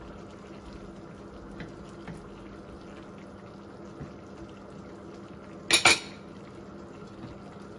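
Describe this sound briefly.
Chicken liver adobo simmering in a frying pan while a wooden spatula stirs it: faint soft scrapes and ticks over a steady low hum.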